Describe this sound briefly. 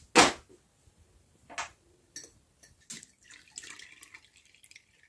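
Several sharp knocks of a glass jug being handled.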